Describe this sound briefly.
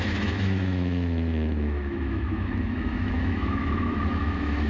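Race truck engine at full race pace, heard from inside the truck.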